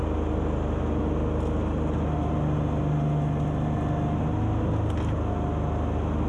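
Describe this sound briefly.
John Deere 2210 sub-compact tractor's three-cylinder diesel engine running steadily under load, with a whine that rises and drops away as the loader hydraulics push and lift a fallen apple tree trunk.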